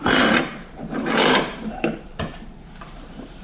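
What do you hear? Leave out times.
Steel gears and synchronizer assembly of a Toyota W52 five-speed manual transmission clinking and clanking as they are worked off the output shaft, with the shaft and the bearing puller's threaded rods knocking together. Irregular metallic clinks and short rattles with a ringing edge, a few sharper knocks.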